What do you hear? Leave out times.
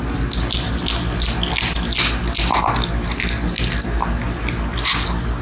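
Yorkshire terrier lapping milk from a glass dish: faint, irregular wet tongue clicks and smacks.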